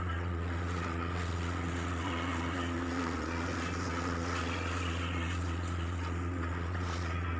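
Pongrass runabout under way over choppy water: the engine runs steadily, with wind noise on the microphone. The sound cuts off abruptly near the end.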